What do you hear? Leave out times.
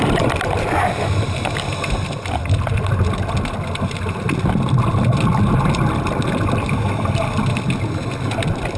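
Underwater sound heard through a camera housing: muffled water noise and gurgling bubbles from scuba divers' exhalations.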